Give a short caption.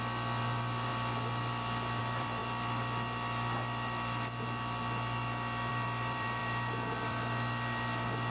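Industrial vacuum running steadily with a constant hum and whine as it sucks Portland cement powder from a drum through a 2-inch hose and wand.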